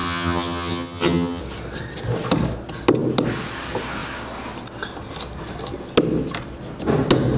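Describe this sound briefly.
Plastic clicks and knocks of a washing machine's drain valve cap and plunger being handled and pushed back into the valve housing, refitted after its rubber seal was cleaned. The clicks come irregularly, about ten in all.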